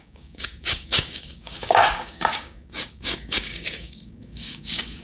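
A hand-held grit nail file rasping in short, irregular strokes, a few a second, over plastic nail tips, buffing off their shine before gel application. One stroke about two seconds in is louder than the rest.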